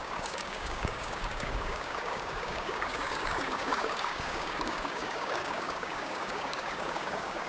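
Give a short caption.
Mountain trout stream running over its bed, a steady, even babble of water.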